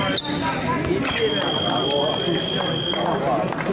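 Electric fencing scoring machine giving a steady high beep for about two seconds, starting about a second in, the signal that a touch has landed. Background voices and sharp clicks of footwork and blades run under it.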